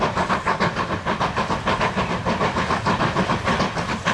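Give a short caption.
GWR Collett 0-6-0 steam locomotive working a train, its exhaust beating steadily with a hiss of steam.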